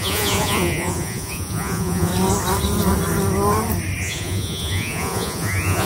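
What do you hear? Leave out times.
Honeybees buzzing at a hive entrance as foragers fly in and out close to the microphone. The hum is faint and wavers in pitch, swelling and fading as each bee passes.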